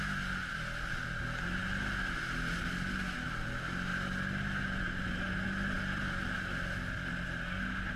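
ATV engine running as the machine drives along a muddy trail, its pitch rising and falling a little with the throttle, heard close to the engine.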